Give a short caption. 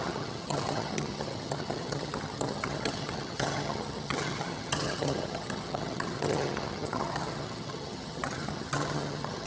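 A football being juggled: irregular dull taps as feet, knees and head strike the ball.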